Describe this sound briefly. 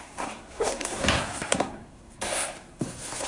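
Notebook paper and a plastic-covered textbook being handled and shifted on a wooden table: irregular rustling swishes with light knocks and clicks.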